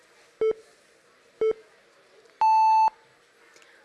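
Quiz-show countdown timer beeping: two short low beeps a second apart, then a longer, higher beep about half a second long marking that time is up.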